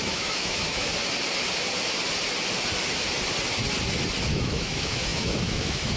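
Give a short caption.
Heavy tropical downpour driven by gusty wind: a dense, steady hiss of pouring rain with an uneven low rumble of gusts underneath.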